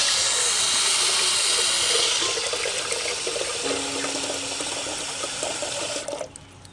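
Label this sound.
water tap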